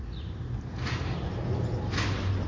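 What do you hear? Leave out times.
Outdoor ambience.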